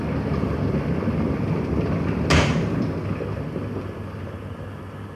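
Sabichi electric kettle boiling with a steady rushing noise. Its switch clicks off sharply about halfway through as the water reaches the boil, and the boiling noise then dies away gradually.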